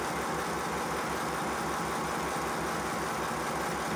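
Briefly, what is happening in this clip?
A 5-inch gauge model GWR pannier tank steam locomotive running fast on compressed air on a rolling road, its motion and exhaust giving a fast, even beat amplified by the workbench.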